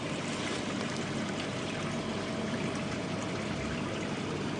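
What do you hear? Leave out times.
Steady running and trickling water in a koi pond, with a faint steady hum underneath.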